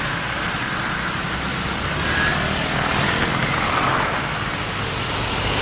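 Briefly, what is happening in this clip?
Diesel locomotive hauling a passenger train on approach.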